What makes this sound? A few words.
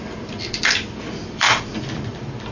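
hand tool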